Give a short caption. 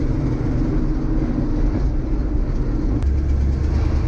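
Big-block 454 V8 grain truck running loaded down the road, a steady engine and road drone as heard from inside the cab.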